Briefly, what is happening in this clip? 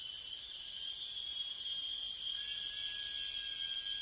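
Steady high-pitched insect chorus of several continuous shrill tones.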